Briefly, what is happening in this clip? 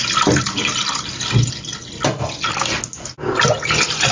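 Kitchen sounds of liquids being poured and stirred.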